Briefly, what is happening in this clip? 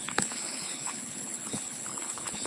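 Puppies suckling at their mother dog's teats: faint, irregular wet smacking and sucking clicks.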